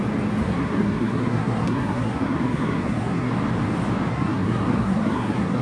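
Interior noise of a London Elizabeth line Class 345 electric train in motion: a steady rumble with a low, even hum.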